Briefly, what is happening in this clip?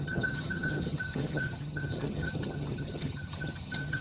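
Water buffalo grazing close by, cropping grass, in an uneven rustling noise.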